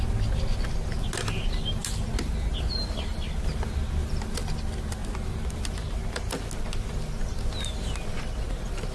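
Several sharp plastic clicks and knocks, spread unevenly with a quick cluster about two thirds of the way through, as the visor of a Scorpion 710 motorcycle helmet, now fitted with a Pinlock insert, is handled and clipped back onto the helmet. A steady low rumble runs underneath, with a few faint high chirps.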